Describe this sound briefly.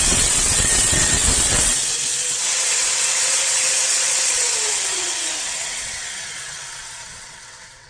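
Bosch GWS 060 angle grinder on a chop-saw cutting stand, spinning up to a steady whine and cutting through rectangular steel tubing with an abrasive cut-off disc.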